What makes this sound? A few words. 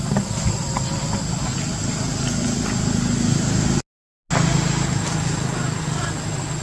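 rustling leaves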